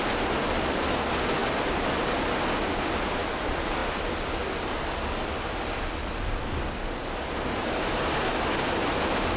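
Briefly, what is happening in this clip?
Seawater rushing and splashing past a cruise ship under way at sea.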